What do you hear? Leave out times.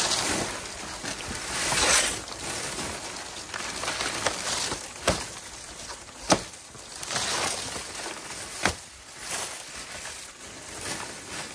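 Large fan-palm fronds rustling and swishing as they are gathered, dragged and stacked in a pile, in waves that swell and fade, with sharp snaps of stiff stems here and there.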